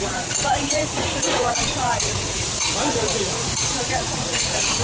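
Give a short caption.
Seafood and beef sizzling on a hot flat-top teppanyaki griddle, with metal spatulas clacking and scraping on the steel plate.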